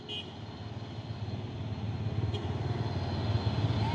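Heavy diesel trucks, led by a Mitsubishi Fuso cargo truck, running slowly past close by in a line of traffic; the low engine sound grows steadily louder.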